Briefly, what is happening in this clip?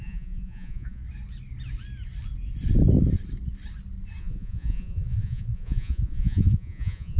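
Short bird calls repeating over a steady low wind rumble.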